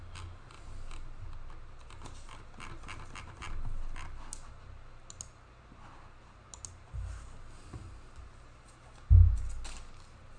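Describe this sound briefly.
Trading cards being handled and sorted on a table: soft slides, clicks and scratches of cards against each other and against the tabletop.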